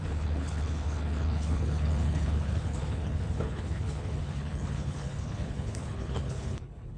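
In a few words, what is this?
vehicle engine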